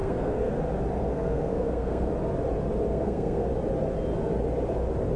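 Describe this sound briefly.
A steady low rumble of background noise at an even level, with no distinct events in it.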